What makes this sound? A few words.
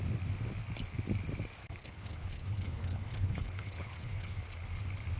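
insect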